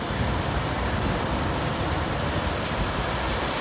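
Ocean surf breaking and washing onto a beach, a steady rushing noise, with wind rumbling on the microphone.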